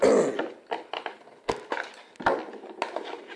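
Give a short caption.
Plastic trading-card pack wrapper being torn open and crinkled by hand, a long run of crackly rustling.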